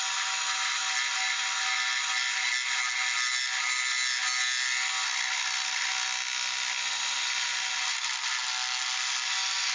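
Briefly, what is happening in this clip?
Benchtop milling machine running steadily as a two-flute end mill bores an angled hole into a metal tube, a thin, even whine of spindle motor and cutting.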